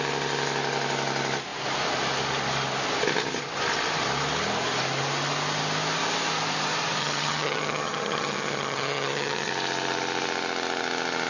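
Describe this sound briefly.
The 1965 White Freightliner cabover's Cummins 250 diesel running loud through straight pipes, heard from inside the cab as the truck drives.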